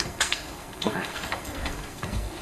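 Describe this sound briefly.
Light knocks and clicks of a metal-frame school chair desk as a person sits down and settles into it.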